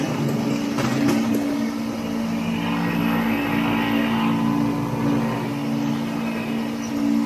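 Vintage Ski-Doo snowmobile's two-stroke engine running steadily at speed, its pitch shifting up and down slightly a few times.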